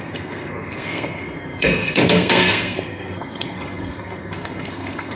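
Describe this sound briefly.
Pan of lomi noodle soup boiling, bubbling steadily.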